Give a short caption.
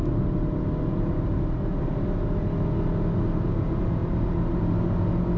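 Inside the cabin of a 2010 Fiat Panda 1.1 MPI with its 1108 cc four-cylinder petrol engine, accelerating hard with the engine note climbing.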